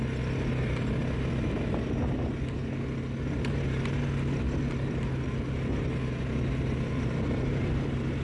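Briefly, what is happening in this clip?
Four-wheeler ATV engine running steadily under way.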